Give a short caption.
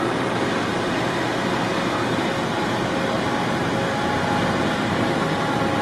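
Steady drone of idling heavy engines and street noise, with several steady held tones.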